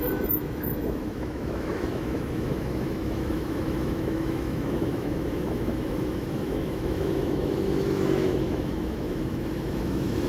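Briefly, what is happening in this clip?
Motorcycle engine running under way in city traffic, a steady low drone whose pitch shifts a little with the throttle, with the noise of surrounding traffic.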